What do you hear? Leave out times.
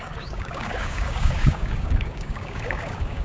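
Seawater sloshing and swishing around the legs of people wading waist-deep through shallow water, with soft irregular splashes. Wind buffets the microphone in low rumbles.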